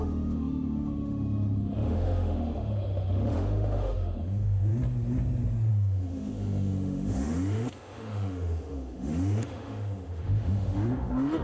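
Skoda Octavia 1.8T's turbocharged four-cylinder petrol engine revving through its modified exhaust: a stainless section, a Helmholtz resonator in place of the stock one, and a split system ending in dual tips. Revs are held high at first, then the engine is blipped repeatedly, pitch rising and falling, with a few sharp cracks between blips near the end.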